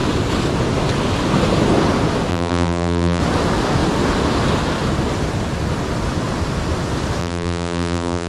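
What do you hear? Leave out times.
Ocean surf washing and breaking against a rocky shoreline, a steady rush of water with a few louder swells.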